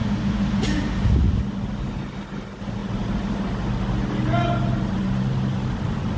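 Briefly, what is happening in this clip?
Knocks and clicks on the windshield glass as wiper blades are fitted, heard muffled from inside the car cabin.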